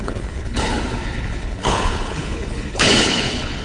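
Steady hiss of a badminton hall's room noise, with a few soft thuds of play on the court.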